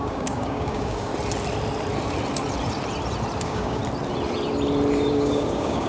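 Footsteps on a paved park path, with steady outdoor background noise and scattered light clicks.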